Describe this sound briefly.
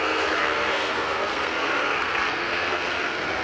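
Several classic racing motorcycles at speed, heard at a distance: the engines of the pack run together as a steady sound of overlapping, wavering tones at high revs.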